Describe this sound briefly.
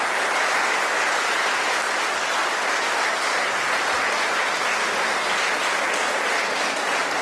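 Audience applauding steadily, a dense clapping with no break.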